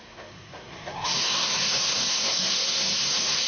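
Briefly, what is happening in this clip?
Darjeeling Himalayan Railway narrow-gauge steam locomotive.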